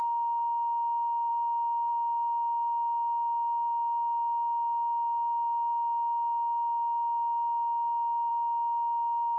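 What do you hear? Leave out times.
Videotape line-up test tone played with the colour bars: one loud, steady, unbroken beep held at a single pitch.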